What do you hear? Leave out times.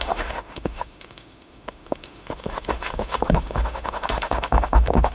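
Wooden stick stirring pancake batter in an aluminium mess tin, a quick run of clicks and knocks as the wood strikes and scrapes the metal sides.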